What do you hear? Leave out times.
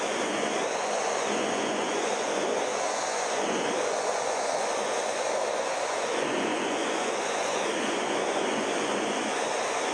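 Steady rushing jet noise inside the cockpit of a Snowbirds CT-114 Tutor in flight, from its J85 turbojet and the airflow over the canopy, with a high whine that wavers up and down.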